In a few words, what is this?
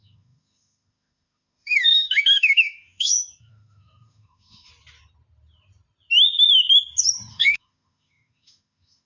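thrush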